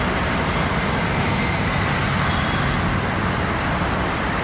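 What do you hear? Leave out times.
A steady, loud roar of engine noise.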